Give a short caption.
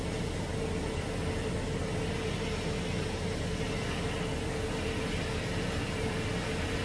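Steady hiss and hum of a TIG welding arc running on a 2-inch pipe test coupon, with a constant mid-pitched drone underneath.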